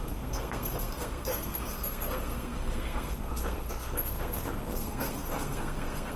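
A dog sniffing and panting as it searches for hidden food, with scattered light ticks and rustles.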